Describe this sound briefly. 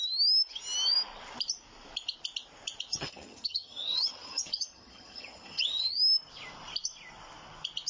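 European goldfinch singing: bursts of quick, high twittering notes mixed with rising whistled sweeps, broken by short pauses.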